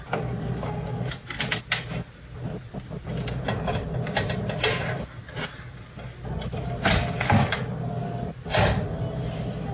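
Plastic wrap and a foam meat tray crinkling and clicking as ground beef is unwrapped and pushed out into a cooking pot, with a few louder crackles and knocks about three quarters of the way through.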